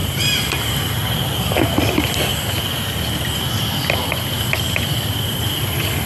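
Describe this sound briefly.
Outdoor forest ambience: a steady high insect drone.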